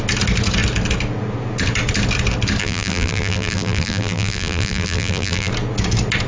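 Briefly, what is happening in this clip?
Fast typing on a custom 60% mechanical keyboard with 67 g Zealio tactile switches and DSA-profile Granite keycaps.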